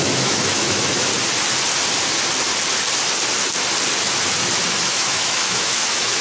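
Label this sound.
thunderstorm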